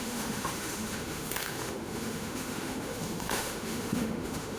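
Bubble wrap and a plastic mailer rustling and crinkling as hands unwrap a parcel, with two sharp crackles about two seconds apart.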